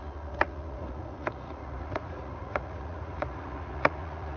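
Sharp, regular taps, about one every two-thirds of a second, over a steady low hum.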